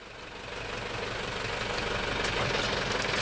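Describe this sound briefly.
Fishing boat's engine idling with a steady low throb.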